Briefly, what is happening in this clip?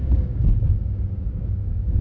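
Car engine and road noise heard from inside the cabin while driving: a steady low rumble with an engine hum.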